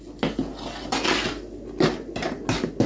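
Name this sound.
spoon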